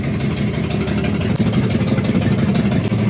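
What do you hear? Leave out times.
Lifted Chevrolet dually pickup's engine running at low revs while the truck manoeuvres.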